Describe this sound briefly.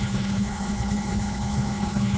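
Belt grinder motor running steadily while a 1095 steel float blank is pressed against the abrasive belt to grind its tang. The higher grinding whine comes and goes in about four passes as the steel is put to the belt and lifted off.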